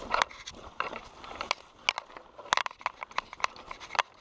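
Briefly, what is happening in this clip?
Mountain bike clattering and rattling as it rides down a rough dirt trail, with many irregular sharp knocks as it jolts over bumps.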